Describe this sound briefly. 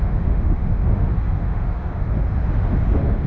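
Steady outdoor noise: wind on the microphone over a low hum of vehicles or traffic, with faint indistinct voices at times.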